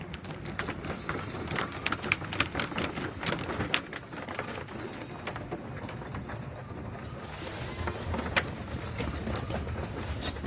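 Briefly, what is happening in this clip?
Automatic car wash heard from inside the car: water and wash equipment beating on the body and windshield over a steady low rumble.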